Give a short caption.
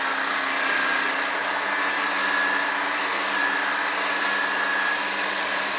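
Handheld electric rotary polisher running with a foam pad pressed on a yellowed plastic headlight lens, buffing off the oxidized top layer. A steady high whine over a lower motor hum, swelling slightly in level now and then.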